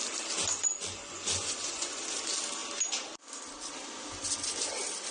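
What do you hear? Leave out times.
Metal parts clinking and knocking against metal a handful of times, each strike ringing briefly, over a steady workshop hum.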